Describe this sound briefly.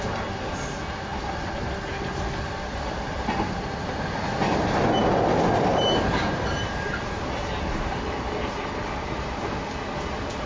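Interior running noise of a JR Yokohama Line electric commuter train under way between stations: a steady rumble of wheels on rail.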